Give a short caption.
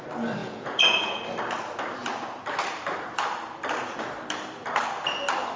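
Table tennis rally.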